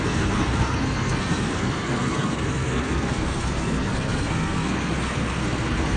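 Flash floodwater rushing and churning down a narrow street: a steady, loud rush of water.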